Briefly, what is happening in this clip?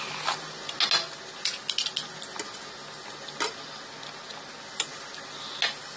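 Crisp panipuri (golgappa) shells cracking and crunching as they are poked open by fingertip and bitten: a scatter of short, sharp cracks and clicks.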